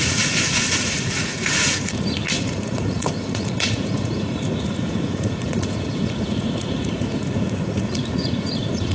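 Wood campfire burning, with a steady low hiss and a few sharp crackling pops, three of them close together about two to three and a half seconds in.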